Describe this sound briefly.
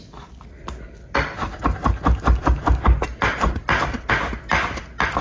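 Chef's knife slicing soaked shiitake mushrooms into fine strips on an end-grain wooden cutting board. A few soft cuts come first.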